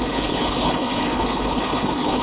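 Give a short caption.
Bench grinder running with a steady hum while a twist drill bit is held against its white grinding wheel, sharpening the point.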